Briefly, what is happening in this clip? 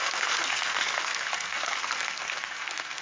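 Audience applauding: a brief hush.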